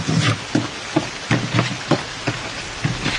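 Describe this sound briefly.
Rain falling.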